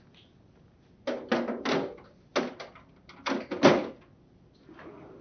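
Plastic ice container being set into a plastic freezer drawer basket: several short knocks and scrapes of plastic on plastic, about a second apart.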